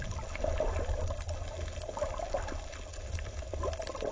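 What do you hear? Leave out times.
Underwater noise heard through a submerged camera: a steady low rumble with water swishing and many small scattered clicks and crackles.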